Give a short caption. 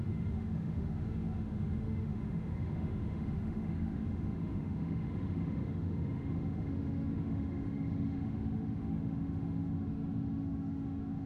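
Boeing 767-400ER's turbofan engines at takeoff thrust, heard from inside the cabin: a loud, steady roar with rumble from the runway during the takeoff roll.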